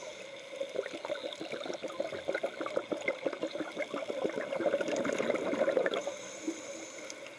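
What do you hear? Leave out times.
Scuba divers breathing through their regulators, heard underwater.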